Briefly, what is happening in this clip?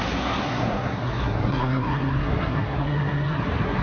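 Road traffic at a roundabout: heavy lorries and cars passing close by, with the low drone of lorry diesel engines pulling round and steady tyre noise.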